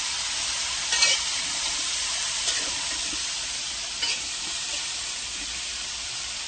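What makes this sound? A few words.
frying pan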